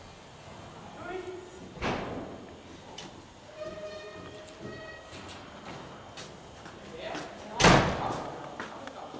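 A heavy thump about seven and a half seconds in, the loudest sound, echoing through the large hall, with a smaller knock earlier; faint voices murmur in between.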